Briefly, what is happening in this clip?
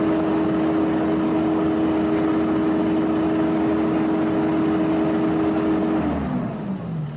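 2019 Kubota SVL75-2 compact track loader's four-cylinder diesel running steadily at high throttle while the machine drives and works its loader arms.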